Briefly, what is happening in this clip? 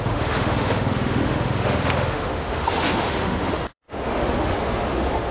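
Rushing river water as a steady wash, with wind rumbling on the microphone.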